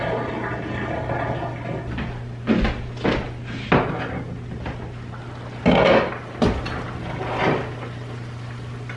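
Metal tongs and a steel pot clanking and clinking in a series of separate knocks, the loudest about six seconds in, as boiled chicken wings are lifted out of the pot.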